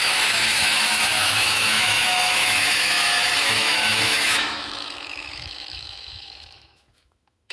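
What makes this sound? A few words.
angle grinder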